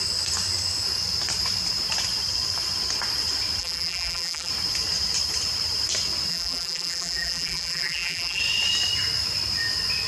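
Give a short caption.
Forest insects keep up a steady, high-pitched drone throughout. Short chirping calls come and go a few times, with scattered sharp clicks and snaps among them.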